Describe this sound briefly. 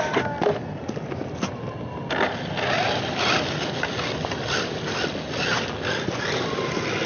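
Brushless electric motor of a HobbyKing Rattler 1/8-scale 4WD buggy running on a 2S battery, its whine gliding up and down in pitch with speed, while the tyres rustle and clatter over dry leaves and hard frozen dirt.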